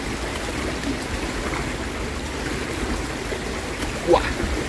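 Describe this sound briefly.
Steady rush of a rain-swollen creek flowing.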